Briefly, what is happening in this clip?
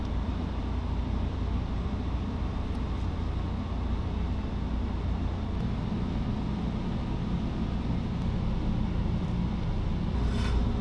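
A steady low hum from the kitchen with a few sharp knocks as a crispy fried chicken sandwich is assembled and plated.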